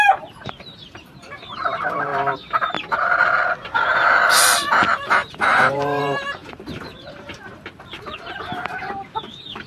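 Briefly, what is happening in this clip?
Gamefowl rooster crowing.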